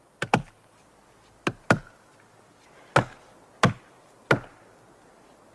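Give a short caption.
Steady chopping blows into pine wood, hacking at the trunk for its bark.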